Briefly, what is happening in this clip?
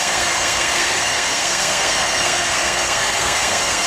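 Electric drill spinning a small sanding disc against thin steel sheet, sanding rust and mill scale off the edge to prepare it for TIG welding. A steady whirring hiss with a thin, high motor whine, unchanging throughout.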